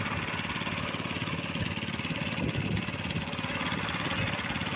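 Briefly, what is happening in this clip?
Small boat's engine running steadily as the boat moves across floodwater, with the noise of moving water.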